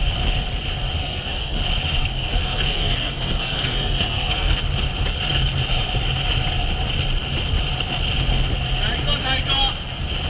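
Boat engine running steadily at speed, with water rushing past and wind noise over it.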